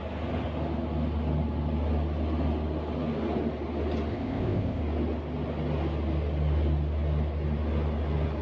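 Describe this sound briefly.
Electric locomotive pulling slowly out of a station past the platform: a loud, steady low hum with a faintly pulsing drone over the rumble of its wheels on the track.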